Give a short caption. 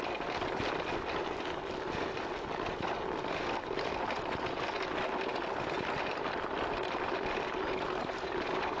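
Mountain bike rolling over a loose gravel dirt track: tyres crunching on the stones and the bike clattering over the bumps in a steady, dense crackle.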